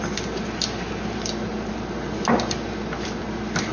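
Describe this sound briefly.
Light clinks and clicks of kitchen utensils against cookware.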